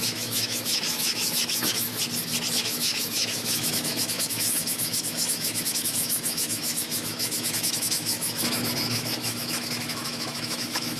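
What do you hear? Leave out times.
Body filler on a car's rear quarter panel being hand-sanded with sandpaper in rapid, even back-and-forth strokes, shaping the filler repair.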